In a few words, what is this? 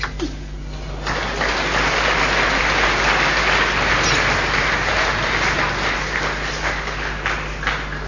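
table tennis ball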